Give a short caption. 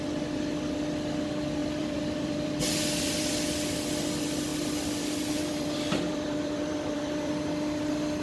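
Francis Shaw K1 Intermix rubber mixer running empty on a dry test: a steady machine hum with two held tones.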